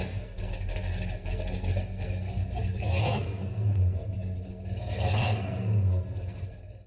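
Pontiac GTO's V8 engine idling with a deep, uneven beat. It is revved twice, about three seconds in and again about five and a half seconds in, and fades out near the end.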